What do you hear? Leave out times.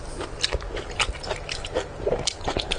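Close-miked eating of glass noodles in sauce: wet chewing with many small clicks and smacks, broken several times by longer slurps as strands are sucked in.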